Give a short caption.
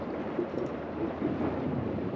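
Wind buffeting the microphone over the sea washing against coastal rocks, a steady rushing noise with a few short splashes now and then.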